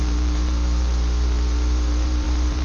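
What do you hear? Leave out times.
Steady electrical mains hum with hiss, raised by boosting the volume of a recording made on a camcorder with failing batteries.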